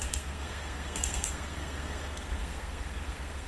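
Computer keyboard keys tapped in two quick runs of about four presses each, then a single press, over a low steady hum.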